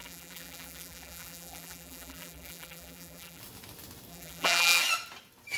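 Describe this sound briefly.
Dosa batter and ghee sizzling steadily on a hot tawa over high gas, with a spatula knocking and scraping against the pan now and then.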